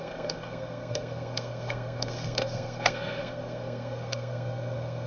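A handful of sharp computer mouse clicks at irregular intervals, the last about four seconds in, over a steady low hum.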